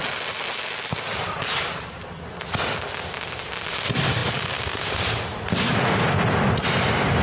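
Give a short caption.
Consumer firework finale of missile bases and cakes firing together.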